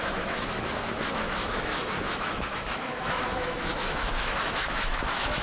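Blackboard duster wiping chalk off a blackboard in repeated quick back-and-forth strokes, a scratchy rubbing hiss. Near the end a loud low rumble comes in.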